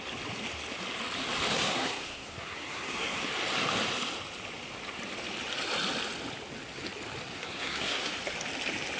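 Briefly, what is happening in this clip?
Small Lake Superior waves lapping and splashing against a sandstone shore ledge.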